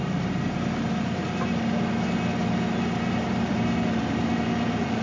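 Maserati MC12's 6.0-litre V12 idling steadily.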